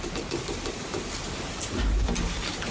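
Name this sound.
handling noise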